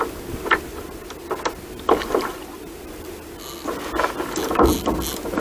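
Irregular knocks and handling noises of gear and a person shifting on a fishing kayak, with one louder, sharp knock about four and a half seconds in.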